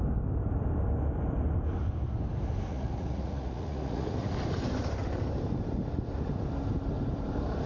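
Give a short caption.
A scooter's engine running as it is ridden, under a steady low rumble.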